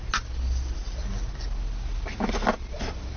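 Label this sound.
plastic lid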